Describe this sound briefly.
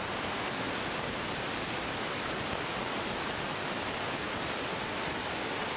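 Distant aerial fireworks going off.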